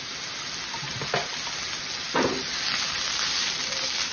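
Red bell pepper, king oyster mushroom and green chili strips sizzling in freshly added oil in a hot nonstick frying pan, with two sharp knocks about a second and a half and two seconds in, and the vegetables tossed in the pan near the end.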